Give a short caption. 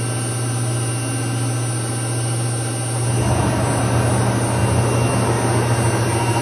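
CNC router with a spindle-mounted sanding disc running.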